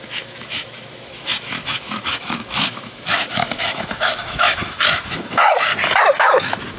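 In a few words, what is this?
dog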